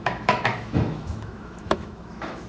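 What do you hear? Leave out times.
Irregular handling noises: light knocks, clicks and rustling as an Agfa Isolette camera in its leather case is lifted out of its cardboard box and the case is opened.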